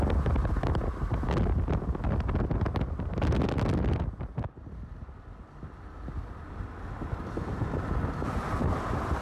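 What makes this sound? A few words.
wind noise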